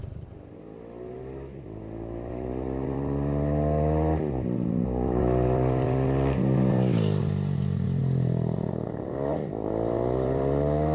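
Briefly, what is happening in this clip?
Husqvarna 701 supermoto's single-cylinder engine accelerating hard through the gears, its pitch climbing in several steps with a short break at each upshift.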